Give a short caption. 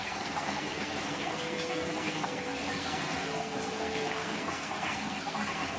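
Water flowing and splashing steadily into a model lift lock's chamber as the water level equalises across the closed brass gates.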